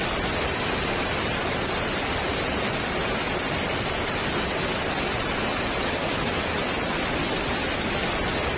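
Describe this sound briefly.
Heavy rain falling steadily: an even, unbroken hiss with a bright high edge.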